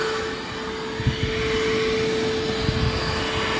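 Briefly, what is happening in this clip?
Shop vacuum running steadily, a level motor whine over a rush of air.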